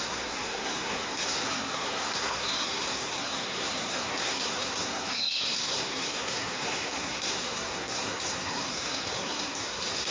Rhein, starker Regen, Binnenschiff, Halsbandsittich, Urban
Baden-Württemberg, Deutschland, 8 June 2022